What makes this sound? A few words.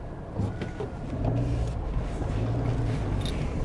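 car engine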